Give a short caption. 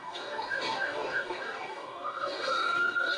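Emergency vehicle siren.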